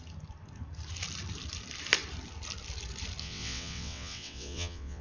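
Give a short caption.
Plastic bubble wrap and a cardboard shipping box being handled and unwrapped.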